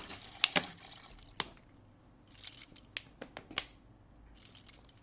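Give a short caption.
Foley sounds in short bursts of high metallic jingling and rattling with sharp clicks.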